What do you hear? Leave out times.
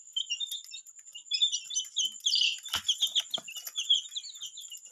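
A group of baby chicks peeping continuously in many short, high chirps while they feed, with a few sharp clicks among them.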